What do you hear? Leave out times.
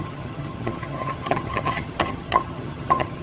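Hand-held metal gasket scraper scraping old gasket material off the cylinder's mating surface of a RedMax backpack blower engine: irregular light scrapes and clicks, over a steady low hum.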